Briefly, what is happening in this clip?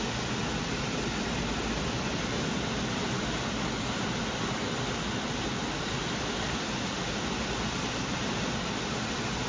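Steady cabin noise inside a McDonnell Douglas MD-80 airliner descending on approach, the rush of airflow and engine noise heard at a window seat. It holds an even level throughout with no change.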